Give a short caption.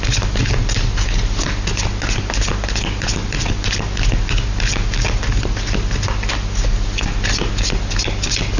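Oracle cards being shuffled by hand: a dense, irregular run of soft card flicks and slaps, over a steady low hum.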